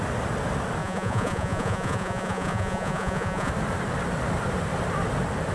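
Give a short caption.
Waterfall pouring onto boulders into a pool.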